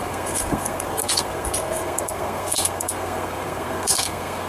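Computer mouse and keyboard clicks: sparse, irregular short clicks, a few at a time, the loudest pair about three and a half seconds in, over a faint steady hum.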